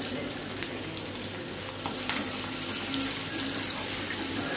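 Chopped onions, garlic and curry leaves sizzling steadily in hot oil in a clay pot while being stirred with a wooden spoon, with a couple of light clicks.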